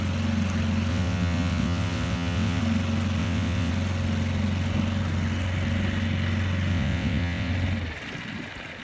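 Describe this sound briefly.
Boat engine running steadily.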